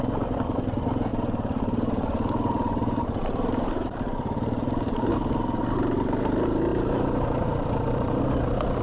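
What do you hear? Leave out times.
KTM 250 EXC-F dirt bike's single-cylinder four-stroke engine running at low revs, its pitch rising and falling a little as the bike is ridden slowly.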